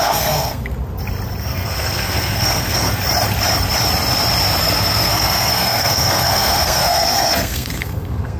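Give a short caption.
Water spraying and splashing from a small 3D-printed jet pump running in a pool, its jet of water hissing across the surface.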